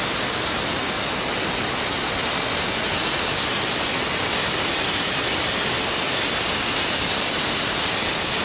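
Compressed-air canister spray gun spraying contact cement: a brief blast of air, then a loud, steady hiss for about nine seconds that cuts off sharply near the end.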